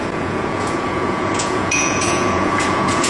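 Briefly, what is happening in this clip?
Clinks and knocks of a pot and kitchen utensils over a steady rushing kitchen background.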